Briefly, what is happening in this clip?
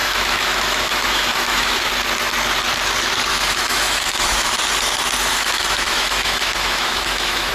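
HO-scale model train rolling along the track.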